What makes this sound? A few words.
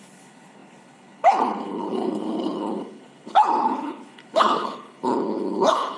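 dog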